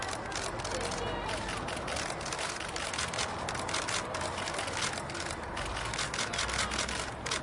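Many camera shutters clicking rapidly and overlapping, several clicks a second, over a low outdoor rumble and indistinct voices.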